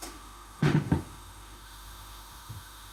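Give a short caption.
Kitchen handling knocks.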